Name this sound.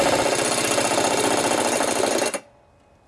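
impact wrench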